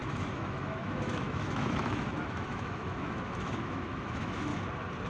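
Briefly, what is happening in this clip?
Steady road and engine noise heard from inside a vehicle's cabin while it drives fast along a road.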